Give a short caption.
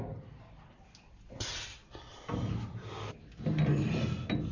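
Metal rubbing, scraping and clinking in irregular bursts as a replacement raw water pump is worked by hand into its mounting on a Detroit Diesel Series 60 engine.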